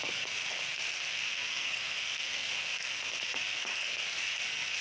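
Steady high hiss of wet tropical forest ambience, with a few scattered soft ticks.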